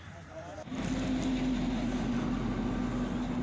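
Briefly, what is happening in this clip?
Indistinct voices of people talking over steady road traffic and engine noise.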